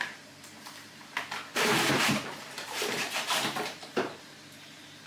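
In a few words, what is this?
clattering objects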